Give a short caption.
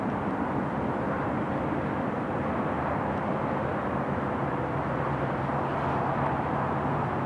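Double-stack container train's well cars rolling past, a steady noise of steel wheels on the rails with a constant low hum underneath.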